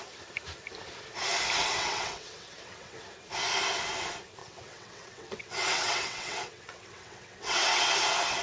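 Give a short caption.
Air bed being blown up by mouth through its one-way valve.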